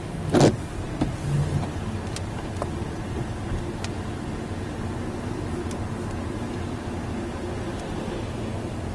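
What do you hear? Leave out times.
Steady car-cabin noise from the engine and the tyres on wet pavement while driving, heard from inside the car.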